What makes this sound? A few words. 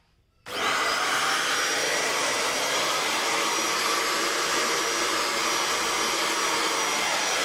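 vacuum cleaner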